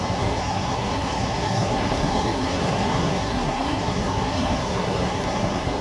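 Steady mechanical hum and whir of running machinery, unchanging, with a couple of faint steady tones in it.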